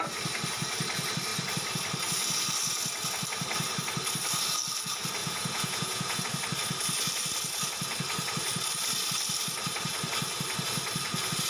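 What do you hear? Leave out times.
Band saw running and cutting a wooden block, a steady drone with fast, even pulsing.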